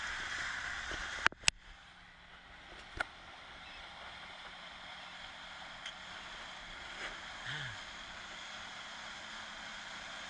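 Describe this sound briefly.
Yamaha outboard motor running steadily as the boat travels under way, with water rushing past the hull.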